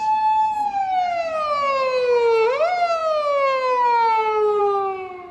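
Emergency vehicle siren wailing: the tone holds high, falls slowly over about two seconds, jumps back up and falls slowly again, then cuts off suddenly near the end.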